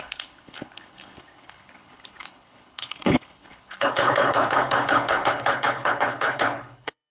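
Jointed segments of a 3D-printed articulated plastic hammerhead shark clicking as it is handled. First come faint scattered clicks, then about three seconds of loud, rapid, even clacking, about seven a second, which cuts off suddenly.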